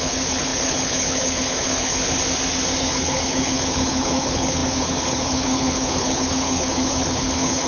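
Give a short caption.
Cooling fans of rack-mounted servers whirring steadily, with a constant low hum and a faint high whine on top.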